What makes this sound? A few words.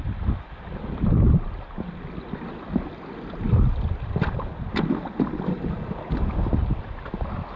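wind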